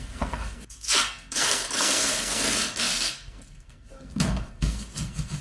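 A cardboard parcel box being handled on a wooden table. It knocks as it is set down. About a second in comes a long rasping rub of about two seconds. Near the end there are a few more low knocks as the flaps are pressed down.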